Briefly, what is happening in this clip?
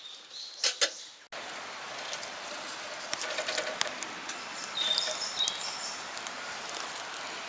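Clinks and knocks of an aluminium mess tin being handled and set down on a stainless wire grill rack.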